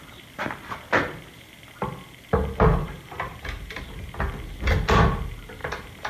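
Irregular metal clunks and knocks as the handle is fitted onto the frame of an EZ-Tools 18-inch push reel mower, the loudest about four and a half seconds in.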